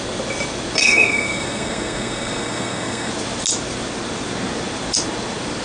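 Small metal parts of a diesel injection pump's vane-type lift pump clinking and clicking as they are lifted out of the housing and handled. A short ringing clink comes about half a second in, then three sharp clicks over the following seconds.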